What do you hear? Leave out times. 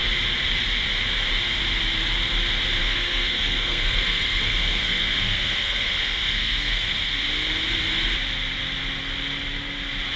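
Snowmobile engine running at trail speed under a steady rushing hiss.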